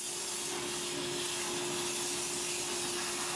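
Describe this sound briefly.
Blast-cabinet gun blasting glass beads onto aluminium engine parts: a steady rushing hiss of air and media over a steady hum.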